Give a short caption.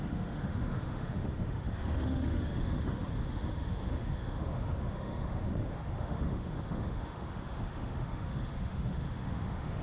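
Motorcycle riding in slow city traffic: road and wind noise with surrounding traffic and the bike's engine low underneath.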